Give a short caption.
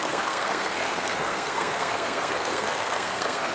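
Shallow river flowing over a stony bed, a steady, unchanging sound of running water.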